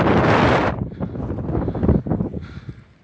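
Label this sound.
wind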